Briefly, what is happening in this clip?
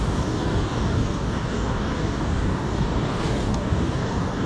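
Steady rushing roar of river water pouring over a low-head dam spillway.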